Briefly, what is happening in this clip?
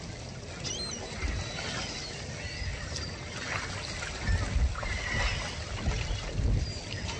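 Gulls calling in short chirps over small waves lapping at the shore.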